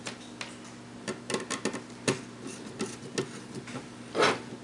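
Screwdriver working a screw terminal on a switching power supply's terminal strip: scattered small clicks and ticks, then three louder scraping strokes in the last second and a half.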